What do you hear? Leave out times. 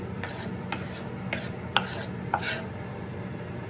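Kitchen knife mincing garlic on a wooden cutting board.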